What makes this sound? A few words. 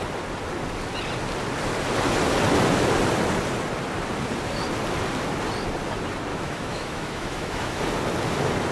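ocean waves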